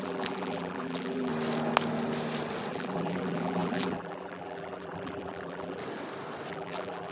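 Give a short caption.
Water splashing and sloshing in the shallows at the lake's edge as a hooked carp thrashes close to shore, over wind noise.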